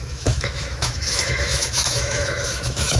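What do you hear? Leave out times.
Soft rustling of a 32-count Belfast linen cross-stitch piece being handled and set down, with a few light knocks.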